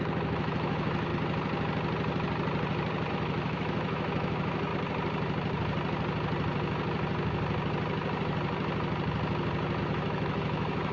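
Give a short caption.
Diesel engine of a trailer-mounted generator set running steadily.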